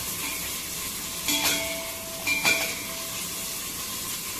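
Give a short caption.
Sliced onions sizzling as they fry in hot oil in a stainless steel pot, with a spoon stirring them and clinking against the pot a few times.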